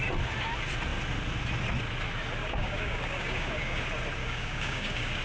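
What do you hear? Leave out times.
A parked car's engine idling with a steady low hum.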